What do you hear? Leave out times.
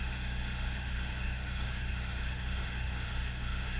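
RAF 2000 GTX-SE gyroplane's engine running steadily at low power, heard from inside the cockpit.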